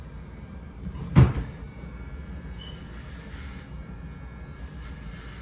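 Steady low hum of electric hair clippers running, with a single sharp knock about a second in.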